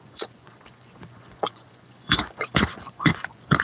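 Close-up mouth sounds from a man: one sharp lip smack about half a second in, then a quick run of wet smacks and clicks like chewing from about two seconds in.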